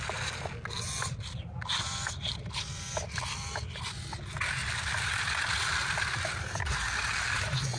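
Toy RC rock crawler's small electric motors and plastic gears whirring while it is held off the ground, with scattered plastic clicks and rapid ticking in the first half and a steadier whir through the second half.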